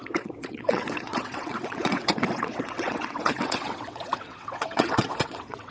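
Carp splashing and smacking at the water surface around bare feet as they feed, a quick irregular run of small splashes that picks up about half a second in.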